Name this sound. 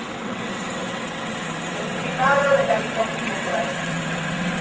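car engine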